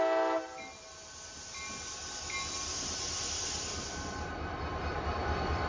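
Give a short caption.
CSX GP40-2 diesel locomotive's multi-note air horn sounding the grade-crossing signal: two long blasts, a short one and a final long one.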